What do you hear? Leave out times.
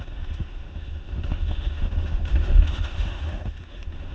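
Mountain bike descending a dry trail of loose stones and debris, heard from a camera on the bike: wind rumbling on the microphone, tyres rolling over gravel and the bike rattling with frequent knocks over rocks.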